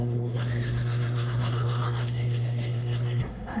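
Toothbrush scrubbing teeth: a steady rasp over a low hum, both stopping suddenly about three and a half seconds in.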